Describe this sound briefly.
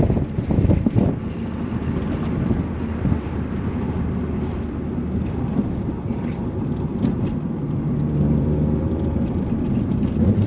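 The G23 VTEC-swapped Honda Civic's engine heard from inside the cabin while driving.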